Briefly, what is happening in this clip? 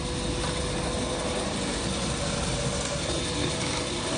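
Hollow-chisel mortising machine running, its electric motor holding a steady tone while the auger and square chisel bore into a wooden board.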